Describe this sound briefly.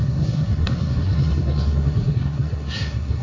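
Steady low roar of a burner firing under a large frying kadai.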